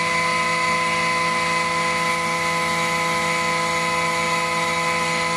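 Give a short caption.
A stationary woodworking machine's motor and cutter start up and run with a steady, even whine made of several tones.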